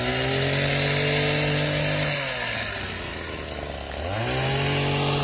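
Powered hedge trimmer revving up to speed and holding steady, dropping back to idle about halfway through, then revving up again near the end.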